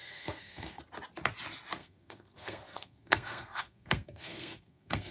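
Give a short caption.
Paper rustling and scraping as a matted card panel is rubbed down firmly with a plastic tool, with scattered clicks and taps, pressing the double-sided tape so it adheres.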